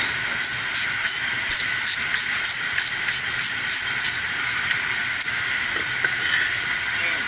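Steady hiss of running pump-room equipment. From about a half to four and a half seconds in, a run of quick, light, evenly spaced clicks at roughly three a second comes from hand work on the pump casing.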